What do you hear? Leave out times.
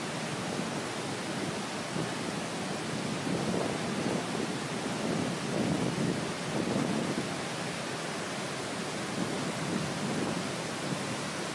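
Rushing floodwater of a storm-swollen creek and waterfall: a steady dense rushing noise with irregular deeper surges, the sound of the falls and creek running high after days of heavy rain.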